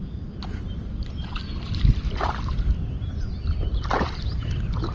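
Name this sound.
water splash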